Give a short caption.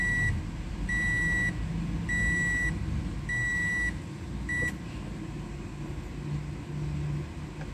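Toyota Innova's dashboard warning chime beeping.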